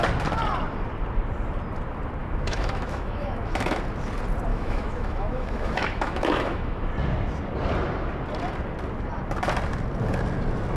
Binckhorst, Laak, The Netherlands - skater kid
skateboarder recorded with sennheiser ME-66 and computer